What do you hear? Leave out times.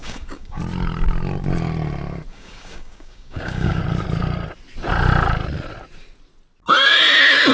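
A string of different animal calls, one after another with short gaps.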